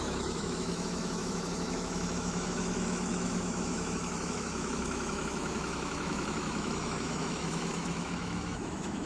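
Panesar combine harvester running steadily while harvesting wheat: an even drone of its engine and threshing machinery.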